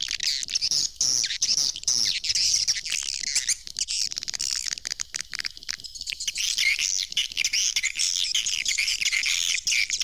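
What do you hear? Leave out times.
Dense, continuous high chattering and twittering of swiftlets: a recorded swiftlet caller sound, played to lure swiftlets into a nesting house.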